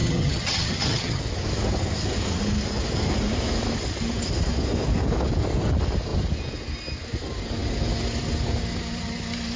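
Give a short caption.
Car driving along a road, heard from inside: a steady low engine hum and road rumble.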